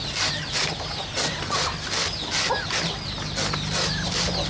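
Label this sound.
chickens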